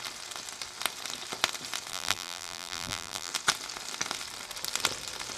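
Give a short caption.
Chicken skewers sizzling as they cook.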